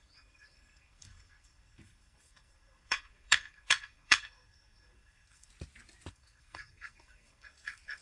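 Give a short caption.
Hammer blows on wood.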